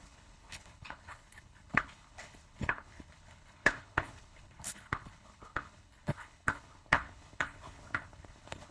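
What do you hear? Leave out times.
Chalk writing on a blackboard.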